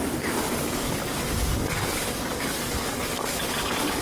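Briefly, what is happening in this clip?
Skis sliding over the packed snow of a T-bar lift track while being towed uphill, a steady noisy rush with low rumble and a few faint clicks.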